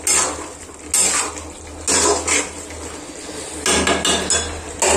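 Metal spoon stirring a steel pan of simmering potato and papad curry, scraping and clinking against the pan. The strokes come about a second apart at first, then several quicker ones near the end.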